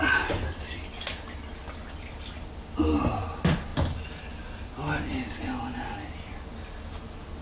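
Handling noise of dishwasher parts inside the tub, with rattles and one sharp knock about three and a half seconds in, under a man muttering to himself.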